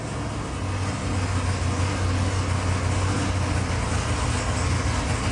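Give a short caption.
Nelson Racing Engines 8.1-litre all-aluminium LS V8 with X-Ram intake, loud on an engine dyno. A dyno pull.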